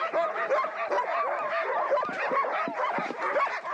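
A chorus of many sled dogs barking, yipping and howling at once, dense and unbroken: the excited clamour of a harnessed team waiting to be let go.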